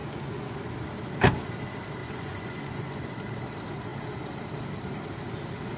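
Steady low background rumble, with one sharp knock about one and a half seconds in.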